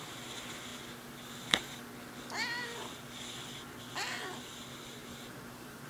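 A white cat meowing twice, two short wavering meows about a second and a half apart, with a single sharp click just before the first meow.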